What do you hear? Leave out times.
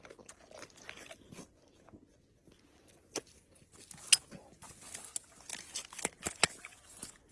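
A tiger biting and chewing raw meat, with wet crunching and many short sharp clicks.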